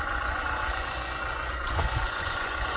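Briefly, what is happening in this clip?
Radio-controlled scale Kobelco excavator at work.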